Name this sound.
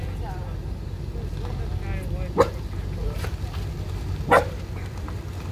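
dog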